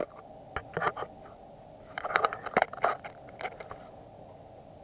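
Light clicks, knocks and scrapes of metal parts and tools being handled while a brass blank is set up in a lathe chuck, irregular and clustered about two and a half seconds in, over a faint steady hum.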